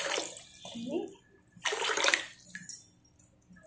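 Water poured from a cup into a steel saucepan of sugar, in two short splashing pours about two seconds apart, to make sugar syrup.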